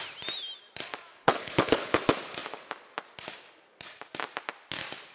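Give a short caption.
Aerial fireworks display: clusters of rapid sharp bangs from bursting shells, each dying away quickly.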